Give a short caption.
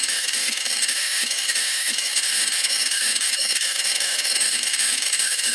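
Small CNC router spindle engraving a clear acrylic sheet, giving a steady high-pitched whine and hiss with the bit chattering through the plastic.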